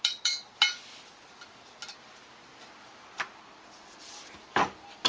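Steel wheel rim and tire being handled while a rubber bicycle inner tube is worked onto the rim: three quick sharp knocks with a brief metallic ring in the first second, scattered light taps, then two louder knocks near the end.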